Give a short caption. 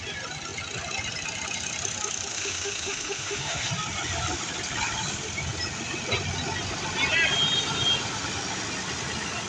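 Street traffic: a farm tractor's diesel engine running as it pulls a loaded sugarcane trolley past at close range, with motorcycle engines and scattered background voices.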